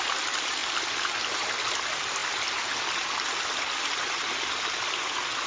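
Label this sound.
waterfall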